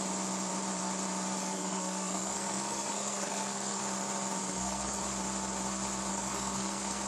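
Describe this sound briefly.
ASP 56 model aircraft glow engine running with its propeller on a test bench, being broken in on a rich fuel setting. It holds a steady high speed for most of the time.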